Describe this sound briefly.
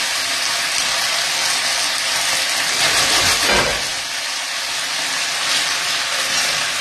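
Chicken rolls sizzling steadily as they fry in a pan.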